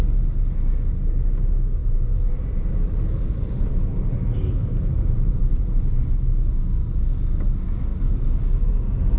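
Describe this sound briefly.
Toyota Vitz's 1.0-litre three-cylinder engine driving the car along with road noise, its pitch rising and falling several times as the car speeds up and slows.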